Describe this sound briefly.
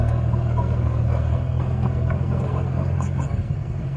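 Diesel engine of a piece of earthmoving machinery running steadily, with scattered sharp clanks.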